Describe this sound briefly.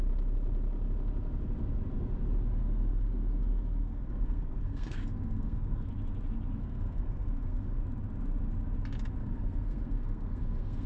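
Steady low road-and-engine rumble of a car driving, with a few brief faint clicks scattered through it.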